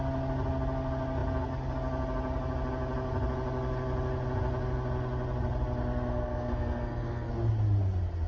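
Engine and road noise heard inside the cabin of a 1990 Nissan Pulsar GTi-R, its turbocharged 2.0-litre four-cylinder holding a steady note at highway speed. About seven and a half seconds in, the engine pitch drops to a lower steady note.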